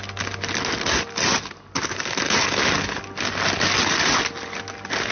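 Wrapping paper crinkling and being torn in irregular bursts as a present is unwrapped.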